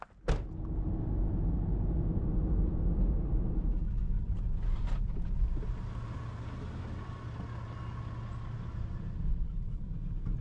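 SUV being driven, heard from inside the cabin: a steady low engine and road rumble. A few sharp clicks and a thump come just before the rumble begins, under half a second in.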